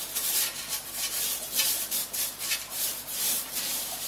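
Aquarium gravel being pushed and spread by hand across the glass bottom of an empty tank: an uneven, gritty scraping and crunching of small stones in quick, irregular strokes.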